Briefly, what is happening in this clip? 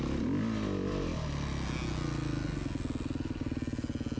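Dirt bike engine being ridden, its pitch rising and falling again and again as the throttle is opened and closed.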